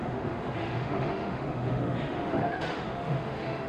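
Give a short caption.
Weight-stack gym machine worked in repetitions.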